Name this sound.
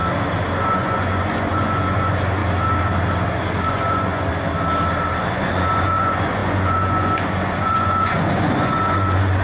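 wheel loader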